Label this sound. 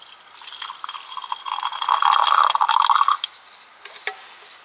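liquid pouring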